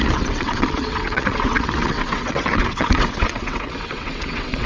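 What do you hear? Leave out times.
Mountain bike descending a rocky dirt trail: a steady rush of wind on the microphone, with the tyres crunching over dirt and rock and the bike rattling and knocking over the bumps.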